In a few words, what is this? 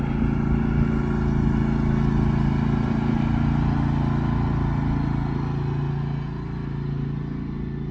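lawn tractor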